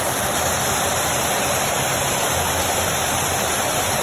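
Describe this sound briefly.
Water spilling over a small stone weir in a woodland stream.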